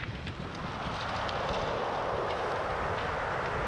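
Rough surf breaking and washing over a steep pebble beach: a steady roar that swells about a second in as a wave rushes up the stones, with a few small clicks of pebbles and some wind on the microphone.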